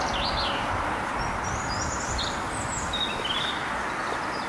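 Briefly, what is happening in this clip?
Steady hum of road traffic with small songbirds singing over it.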